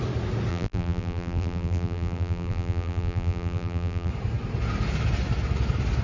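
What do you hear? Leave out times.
Diesel locomotive engine running with a steady low rumble as the fuel tank train approaches along the line.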